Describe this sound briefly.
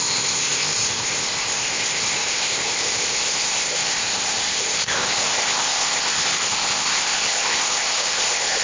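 Horizontal band sawmill running, its thin steel band blade cutting lengthwise through a squared hardwood beam: a steady, hissing saw noise over the hum of the drive motors.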